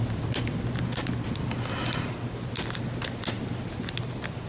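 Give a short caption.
Small, scattered metallic clicks and scrapes of a lock pick working the pin stack of an EVVA euro cylinder under tension.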